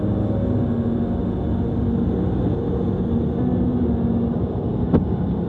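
Steady rush of air and a low drone inside a Grob glider's cockpit while it climbs on aerotow, with a single sharp click about four and a half seconds in.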